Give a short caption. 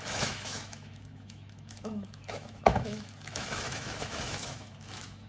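Plastic packaging crinkling and tearing as a parcel is opened by hand, in two spells of rustling with a couple of sharp snaps.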